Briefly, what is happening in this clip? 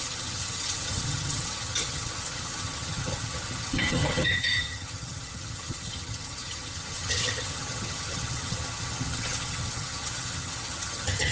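Sliced carrots, onion and bell pepper sizzling steadily as they are sautéed in a nonstick frying pan, with intermittent clacks and scrapes of a metal spoon stirring against the pan.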